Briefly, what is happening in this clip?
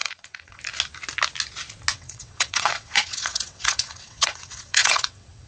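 Adhesive tape and the glued pouch battery crackling and tearing as the battery is pried off a tablet's frame with a screwdriver, with scattered sharp clicks and snaps at uneven intervals.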